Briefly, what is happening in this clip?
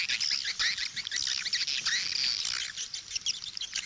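Swiftlet lure call recording: a dense, unbroken chorus of fast, high twittering swiftlet chirps. It is the 'outside' call played from a swiftlet house to draw wild swiftlets in.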